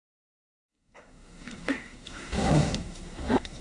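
Dead silence for about a second, then faint room sound with a few small clicks and knocks.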